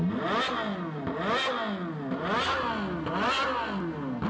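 An engine revved hard five times, about once a second. Each rev rises and falls in pitch with a sharp snap at the top, and the sound cuts off abruptly near the end.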